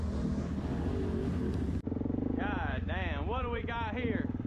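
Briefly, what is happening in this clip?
Can-Am ATV engine running steadily as the quad is ridden along dirt trails, with short bursts of voices calling out over it several times.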